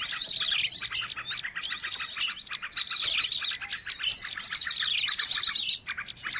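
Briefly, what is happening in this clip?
A dense chorus of many small songbirds calling at once: overlapping chirps, falling whistled notes and rapid buzzy trills with no pause. It is a mixed 'noisy birds' recording of the kind played to lure wild birds in for catching.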